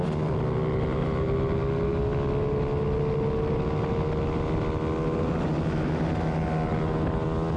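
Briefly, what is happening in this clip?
Several small 90 cc pit bike engines racing, their pitch rising and falling over and over as the riders throttle up and back off.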